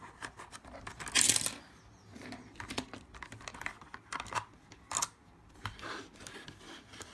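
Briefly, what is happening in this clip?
Hard plastic toy pieces clicking and clacking as they are handled and knocked down on a table: irregular sharp clicks.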